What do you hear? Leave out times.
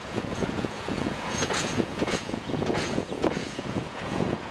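Freight train hauled by an Indian Railways WDG4G diesel locomotive passing, its engine working under load while the wheels click over the rail joints many times over a steady rumble.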